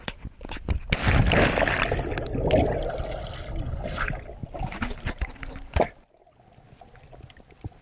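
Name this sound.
water splashing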